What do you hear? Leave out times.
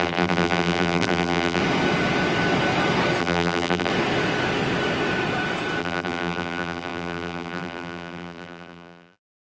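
Cabin noise inside a Ryanair Boeing 737-800 in flight.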